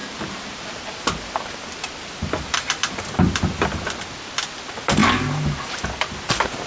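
Irregular light clicks and knocks of hands handling things at work, with a louder knock a little over four and a half seconds in.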